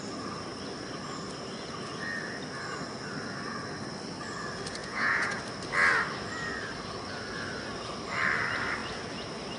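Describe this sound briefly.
Birds calling.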